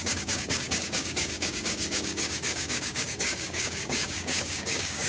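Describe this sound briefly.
Hand scrub brush scrubbing back and forth over a vinyl golf cart seat, working cleaner into the stains.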